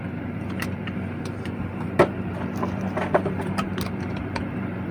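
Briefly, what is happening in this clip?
A few short clicks and taps of plastic parts and a cable plug being handled and fitted on a phone rig with a clip-on microphone and LED light, over a steady low hum.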